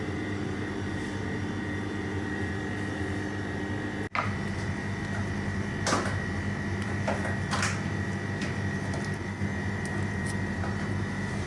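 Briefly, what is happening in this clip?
Steady mechanical hum of a running kitchen appliance or ventilation unit, holding several steady tones.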